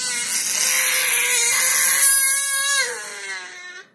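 Baby screaming in anger: one long, loud, high-pitched scream that holds for about three seconds, then drops in pitch and fades away.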